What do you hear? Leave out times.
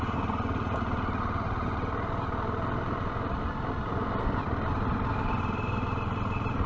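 Zontes T310 motorcycle's single-cylinder engine running steadily under way, heard from on the bike together with a steady rush of wind and road noise.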